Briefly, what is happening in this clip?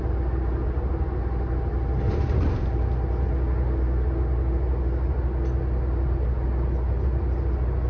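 Scania N94UD bus with ZF Ecomat gearbox, its engine and drivetrain running at a steady pitch with no gear changes or revving.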